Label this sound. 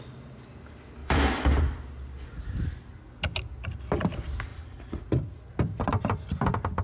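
cabinet door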